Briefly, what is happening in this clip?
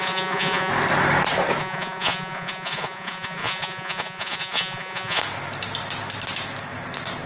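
Spice seeds spluttering in hot oil in a non-stick frying pan.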